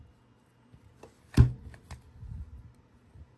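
Thin copper foil rustling and crinkling as it is handled, with one sharp click about halfway through, followed by more small crinkles and knocks as the spot-welding pen is brought up against the copper.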